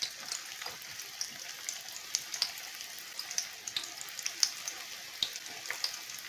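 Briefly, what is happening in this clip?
Stuffed qatayef pastries deep-frying in very hot oil: a steady sizzle with frequent sharp crackles and pops.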